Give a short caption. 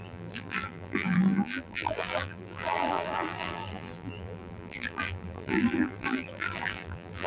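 Muddy water being bailed out of a small pit with a metal pot.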